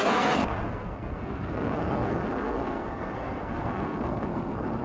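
Jet roar of a Canadair CF-5 fighter's twin J85 turbojets flying past low: a rising rush that changes suddenly, under a second in, to a steady deep rumble.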